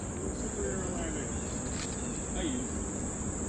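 Steady high-pitched chorus of summer insects shrilling without a break.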